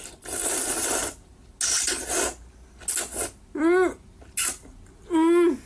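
A person slurping cold noodles in several quick noisy slurps, then humming 'mm' twice with a closed mouth while chewing, the second hum held a little longer.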